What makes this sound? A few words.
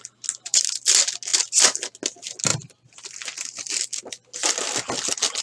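card pack wrapper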